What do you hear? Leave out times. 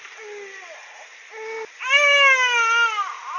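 Baby crying: a few short wails.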